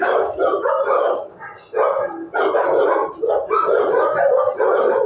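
Several dogs in shelter kennels barking, their barks overlapping almost without a break, with one short lull about one and a half seconds in.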